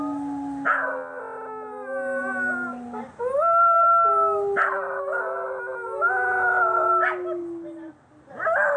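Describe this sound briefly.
Two Scottish terriers howling together at sirens: long, overlapping, wavering howls that break off and start again, with short yips between them. Under them runs a long, steady, slowly falling lower tone.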